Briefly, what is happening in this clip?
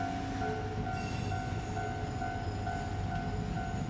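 JR Kyushu KiHa 200 diesel railcar running past, its engine droning and its wheels clattering over the rail joints.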